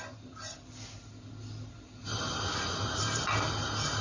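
Spatula stirring cumin seeds in oil in a nonstick pan: a few soft, faint scrapes over a low hum and light hiss. The first couple of seconds are nearly silent.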